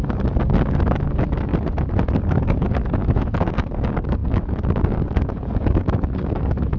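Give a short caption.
Steady wind buffeting the microphone in the open cockpit of a top-down 1993 Mazda MX-5 Miata on the move, gusting irregularly, with the car's running noise low underneath.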